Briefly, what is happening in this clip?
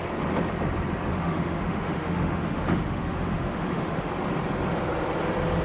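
John Deere 710D backhoe's diesel engine running steadily while the boom is worked on the hydraulics, with a few brief shifts in pitch.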